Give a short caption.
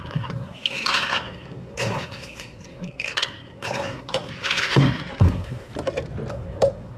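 A bubble tea being made.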